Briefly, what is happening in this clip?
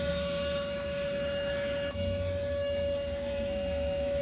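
Handheld vacuum cleaner running steadily with a high, even motor whine as its crevice nozzle is drawn over artificial turf.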